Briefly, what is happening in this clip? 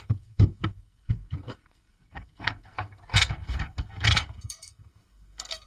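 Kitchenware being handled inside a cupboard: a long run of knocks and clatters as a small electric appliance and bowls are moved on a wire shelf.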